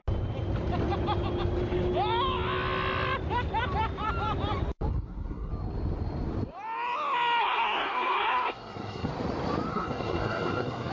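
Wind rush and rumble of a Test Track ride vehicle running at speed on the outdoor high-speed loop, with two drawn-out cries over it. The heavy low rumble drops away suddenly about six and a half seconds in.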